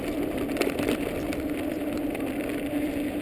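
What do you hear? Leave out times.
Dog scooter rolling at a steady pace over snow-covered pavement: a constant rolling noise from its tyres with a steady low hum.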